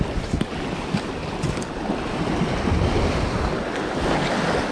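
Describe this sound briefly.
Small lake waves washing against an icy, rocky shore, with wind buffeting the microphone as a low rumble.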